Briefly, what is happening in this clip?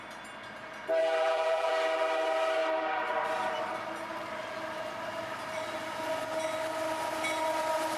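Freight train's diesel locomotive sounding its multi-chime air horn in repeated long blasts as it approaches and passes.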